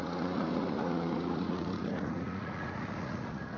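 A vehicle engine running steadily with a low, even hum.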